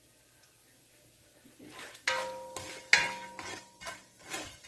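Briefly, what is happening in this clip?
Wooden spatula stirring and scraping whole spices frying in oil and ghee in a metal frying pan.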